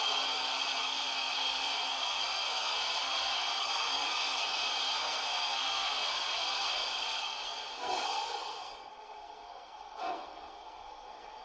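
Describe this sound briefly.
Sound system of a 1:32 brass model of a class 64 tank steam locomotive with an ESU LokSound 5 XL decoder.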